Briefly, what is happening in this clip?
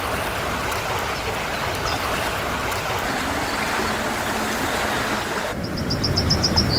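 Steady flowing-water sound of a small river.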